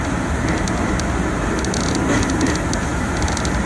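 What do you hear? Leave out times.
Izuhakone Railway 3000 series electric train running, heard from inside behind the driver's cab: a steady rumble of wheels on rail.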